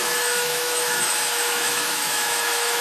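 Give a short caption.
Handheld electric sander running steadily on wooden floorboards: a motor whine over the hiss of abrasive on wood.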